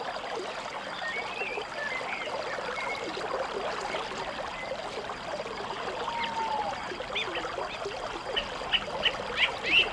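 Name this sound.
trickling water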